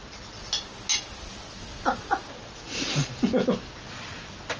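A couple of sharp clinks of a fork against a plate, then a few short giggles and laughs in the second half.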